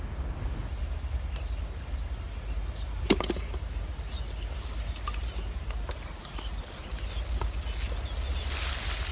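Rural outdoor ambience: a steady high insect buzz with short, repeated high chirps over a low rumble, and a couple of sharp clicks about three seconds in.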